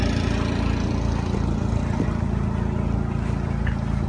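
Steady low drone of an engine running at a constant speed, with no rise or fall.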